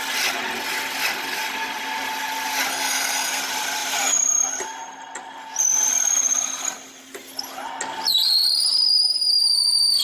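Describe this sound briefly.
Wood copy lathe running steadily and cutting a wooden knife-handle blank, a constant motor hum under the rasp of the cutter on the wood.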